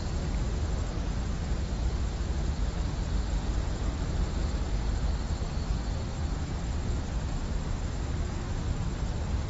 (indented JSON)
{
  "title": "Rhein river bank, Jugendpark, Köln, Deutschland - ship drone, cricket, wind",
  "date": "2019-07-18 20:25:00",
  "description": "rythmic ship drone, but the ship is already a kilometer away. a cricket close\n(Sony PCM D50, Primo EM172)",
  "latitude": "50.96",
  "longitude": "6.99",
  "altitude": "39",
  "timezone": "Europe/Berlin"
}